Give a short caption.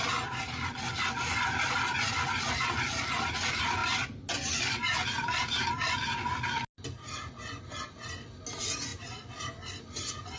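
Wire whisk beating thin, frothy liquid in a nonstick saucepan, its wires rattling and scraping against the pan.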